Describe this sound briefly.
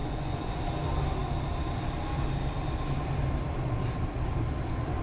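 Dubai Metro train running, heard from inside the car: a steady low rumble of wheels and traction motors.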